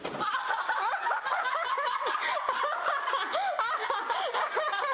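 Girls laughing hard with loud, high-pitched giggles that go on without a break.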